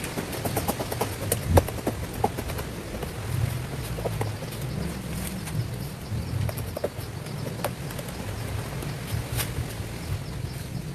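Scattered light clicks, knocks and rustles of work at a sugar palm trunk as its black ijuk fibre is pulled and stripped, over a low steady rumble.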